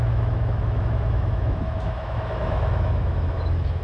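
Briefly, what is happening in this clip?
Diesel engines of semi trucks running as big rigs roll slowly past one after another, the engine note shifting as each truck comes and goes.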